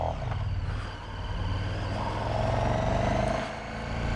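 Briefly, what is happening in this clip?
KTM 1290 Super Duke R's V-twin engine on its stock exhaust, accelerating hard with loud intake roar. The pitch rises through each gear and dips briefly at each of several upshifts.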